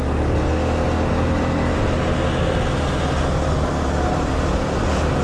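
A vehicle engine running steadily on the move, a constant low drone with road noise.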